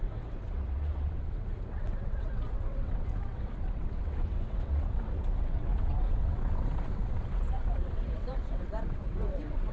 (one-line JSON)
{"title": "Sacré-Cœur, Paris, France - (368 BI) Accordeonist", "date": "2018-09-24 16:13:00", "description": "Binaural recording from Sacré-Cœur surroundings with an accordenonist on a first plan.\nRecorded with Soundman OKM on Sony PCM D100", "latitude": "48.89", "longitude": "2.34", "altitude": "129", "timezone": "Europe/Paris"}